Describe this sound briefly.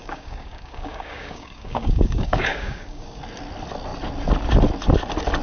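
2021 Polygon Siskiu T7 full-suspension 29er mountain bike descending a rocky dirt trail: tyres rolling and crunching over dirt and rock, with frequent clattering knocks from the bike as it hits bumps, over a low wind rumble on the microphone.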